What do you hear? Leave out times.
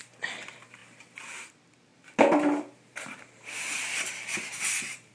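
Styrofoam packing blocks scraping against the cardboard box as they are pulled out: two long rubbing spells.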